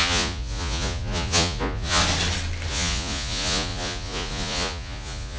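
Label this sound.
plastic packaging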